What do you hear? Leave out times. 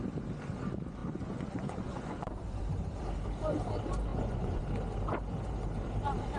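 Shallow river water splashing and rushing around an SUV's tyres as it fords a rocky riverbed, with wind on the microphone.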